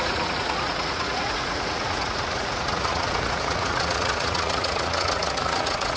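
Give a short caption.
Several vintage Ford and Fordson tractor engines running at low speed as the tractors drive slowly past one after another.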